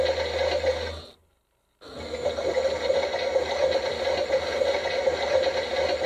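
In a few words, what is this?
toy washing machine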